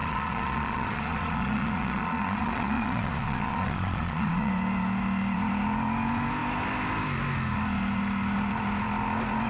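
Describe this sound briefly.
Yamaha Super Ténéré motorcycle's parallel-twin engine running under way.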